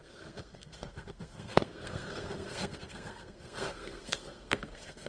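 Handling noise of over-ear headphones being twisted free of their packaging holder: soft rustling with scattered sharp clicks and taps.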